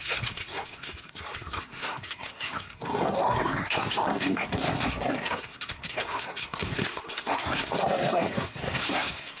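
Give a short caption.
Two boxer dogs play-fighting, growling in bursts, with scuffling on the trampoline mat.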